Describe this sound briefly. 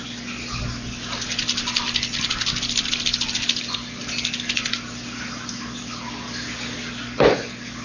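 Small handling noises of a capped glass test tube and a plastic dropper bottle.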